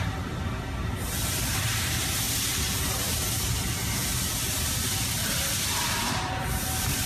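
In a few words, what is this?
background noise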